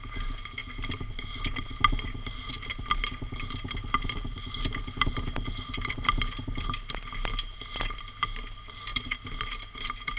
berlin, ohlauer str., waschsalon - normal washing program
normal washing operation, contact mic recording
Berlin, Germany